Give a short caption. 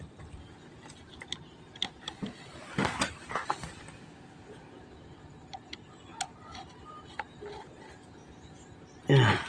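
Scattered small clicks and taps of hands handling the cable connectors and terminals on the electric bicycle's lead-acid batteries.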